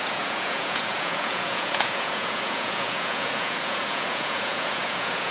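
Steady, even rushing hiss with no engine tone, and two faint clicks about one and two seconds in.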